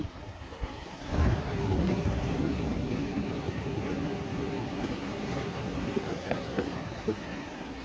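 Small sea waves breaking and washing up a sandy beach at the water's edge: a steady surf hiss that swells about a second in, with a few short clicks in the last couple of seconds.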